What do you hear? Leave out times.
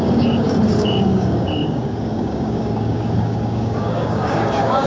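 Busy city street: crowd voices and road traffic, with a steady low engine hum.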